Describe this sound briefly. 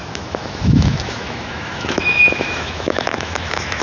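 Phone handling noise.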